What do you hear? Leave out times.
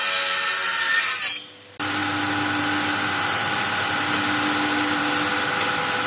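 Stationary woodworking saw running steadily with a constant motor hum.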